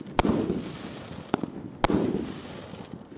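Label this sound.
firework cake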